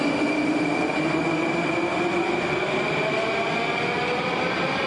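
Moscow metro train pulling out of the platform and accelerating: its motor whine rises slowly in pitch over the steady running noise of the cars.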